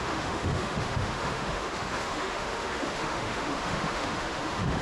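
Fast creek water rushing and churning steadily around a kayak pinned by the current against an undercut bank.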